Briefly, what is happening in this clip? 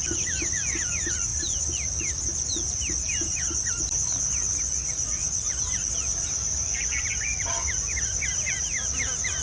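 A steady, high-pitched insect drone, with bird calls over it: many short falling notes in quick runs, coming and going. A low hum lies underneath.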